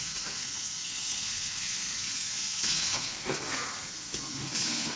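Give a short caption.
Pneumatic popcorn cup sealing machine running: a steady hiss of compressed air.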